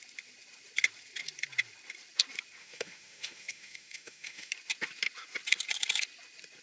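Small irregular clicks and light scrapes of a screw and wire being fitted to the metal sieve mesh on the end of a plastic waste pipe, with a quick flurry of clicks near the end.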